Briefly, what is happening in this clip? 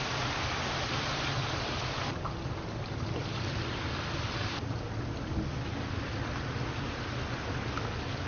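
Battered chicken pieces deep-frying in a large vat of hot oil: steady sizzling and bubbling, with a low steady hum underneath.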